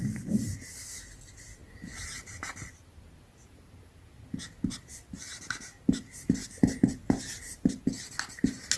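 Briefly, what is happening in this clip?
Felt-tip marker writing on a whiteboard, faint. There is a soft stretch of strokes early on.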